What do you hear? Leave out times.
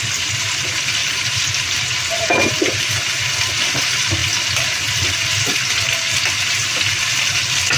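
Chicken pieces frying in a wok with a steady sizzle.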